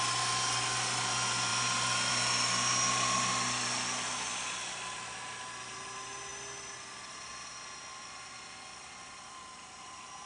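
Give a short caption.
Walkera Lama 400 coaxial electric RC helicopter flying, its motors and rotors making a steady high-pitched whine.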